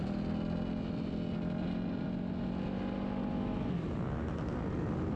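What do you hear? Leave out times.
Small motorcycle engines running during a group ride, the nearest bike's engine note loud and steady. Its pitch changes and drops a few times as the throttle is eased and opened again.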